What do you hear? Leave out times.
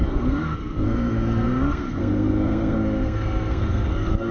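Motocross dirt bike engine heard from the rider's own onboard camera, revving up and falling back over and over as the rider works the throttle and gears, with brief throttle-off dips. A steady high whine runs under it the whole time.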